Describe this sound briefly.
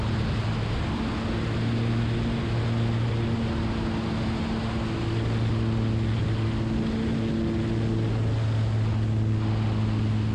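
Cessna 180's engine and propeller running at steady power on a low landing approach, under heavy wind rush on a wing-mounted camera.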